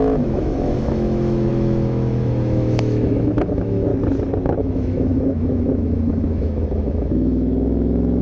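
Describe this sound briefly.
Yamaha YZF-R1's inline-four engine under way on the road, its pitch climbing and dropping as the throttle opens and closes through the gears.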